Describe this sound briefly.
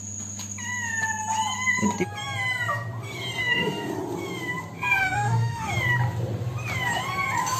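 Several hungry kittens meowing over one another, a steady stream of short, high calls as they beg for food.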